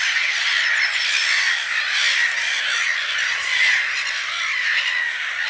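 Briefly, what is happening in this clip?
Black-headed gull breeding colony calling: many gulls calling at once in a dense, continuous chorus.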